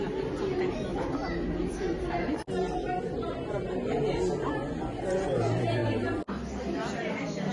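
Indistinct chatter of several people talking at once in a large room, broken twice by very brief dropouts.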